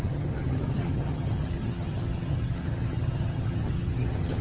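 Steady low drone of a Volvo B11R coach's six-cylinder diesel engine and road noise, heard from inside the cab while cruising, with a brief click near the end.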